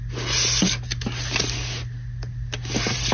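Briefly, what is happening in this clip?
Books being handled on a metal store shelf: scattered taps, knocks and rustles as they are touched, pulled and slid, over a steady low hum.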